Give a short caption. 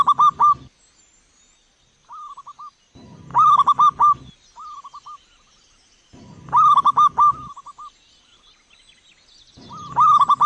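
Zebra dove (perkutut) singing.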